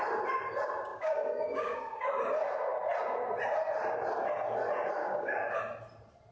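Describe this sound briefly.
Many shelter dogs barking at once, a loud continuous din of overlapping barks.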